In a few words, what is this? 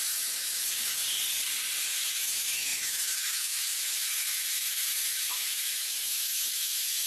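grill pan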